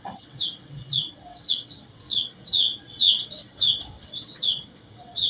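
Young chicken calling: a couple of low clucks at the start, then a run of about ten short, high peeps that each fall in pitch, roughly two a second.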